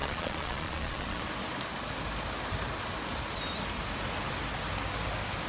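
Concrete mixer truck running steadily while wet concrete slides down its chute: a constant diesel engine hum under a rough, even wash of pouring concrete.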